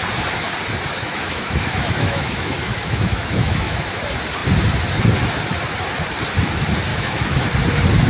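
Heavy typhoon rain pouring steadily, with gusts of wind rumbling on the microphone, strongest about four and a half seconds in and near the end.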